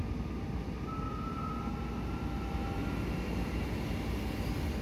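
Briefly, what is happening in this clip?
Trenitalia Minuetto electric multiple unit running past on the rails.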